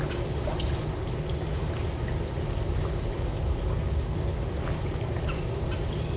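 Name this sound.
animal chirp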